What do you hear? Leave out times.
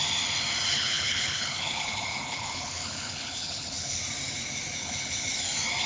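A blade ground against the spinning wet carborundum wheel of a Kaiten mizu toishi water grinder, giving a loud, shrill grinding whose high tones keep shifting in pitch.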